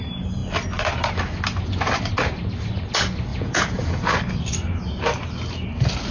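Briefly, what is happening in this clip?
Clicks, snaps and crinkles of a small plastic package being handled.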